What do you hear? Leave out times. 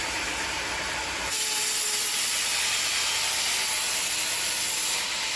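An engine running steadily.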